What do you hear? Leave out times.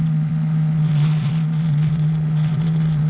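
A powered hang glider's small single-cylinder engine and propeller drone steadily at one unchanging pitch in cruise.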